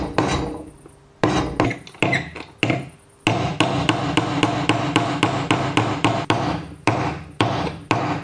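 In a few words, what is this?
hammer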